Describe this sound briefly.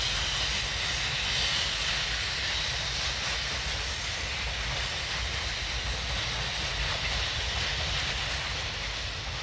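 Freight cars of a steam-hauled train rolling past, wheels clattering over the rail joints and the cars clanking, over a steady rumble.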